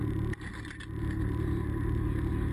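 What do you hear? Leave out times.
Can-Am Commander side-by-side's V-twin engine running steadily while driving.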